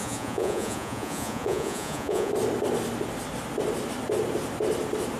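Marker pen writing on a whiteboard: a series of short, irregular taps and strokes of the felt tip against the board.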